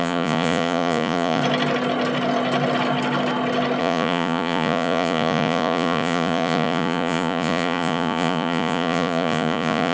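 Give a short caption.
HP 7585B pen plotter drawing dots: the pen tapping rapidly and continuously on the paper over the steady hum of its drive motors.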